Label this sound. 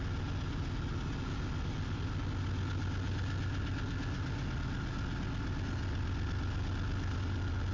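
diesel locomotive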